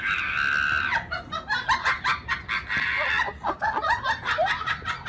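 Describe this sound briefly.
Husky chewing a squeaky toy, setting off many short, high squeals in quick succession with clicks of teeth on the toy.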